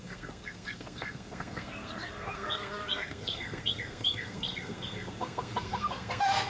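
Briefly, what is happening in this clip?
Chickens clucking.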